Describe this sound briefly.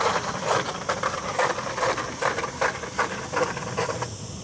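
Brushed 550 electric motor and gearing of an RC monster truck whining up and down in pitch with the throttle, tyres scrabbling and crunching over loose gravel.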